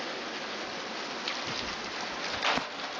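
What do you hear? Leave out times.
Torrential rain pouring steadily onto the street and garden, a dense even hiss.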